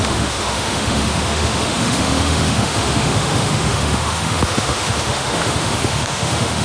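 Heavy rain falling steadily on a flooded street: an even hiss of rain on water. There is a short sharp knock about four and a half seconds in and another near the end.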